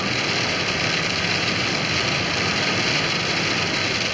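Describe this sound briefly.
Steady road, tyre and engine noise heard inside the cabin of a car driving on a wet road in falling snow and rain.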